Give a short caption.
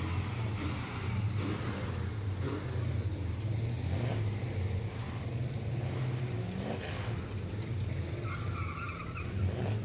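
Muscle car engines running loud through performance exhausts, revving up and down several times, with abrupt changes from one car's sound to another.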